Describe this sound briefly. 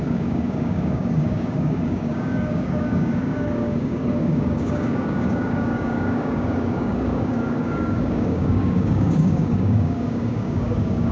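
Calgary CTrain light rail train running: steady running noise with faint whining tones that slowly slide in pitch.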